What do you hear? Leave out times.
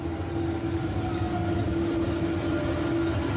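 Electric KLIA Transit airport train pulling into the platform and standing at it, with a steady electric whine and hum from the train.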